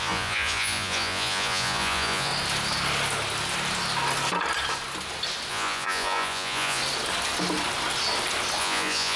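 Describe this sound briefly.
Supercharger and intake manifold assembly of a 2012 Range Rover Sport 5.0, hung from a crane, being rocked and shifted by hand to work it free: scattered clicks and light knocks of metal and plastic.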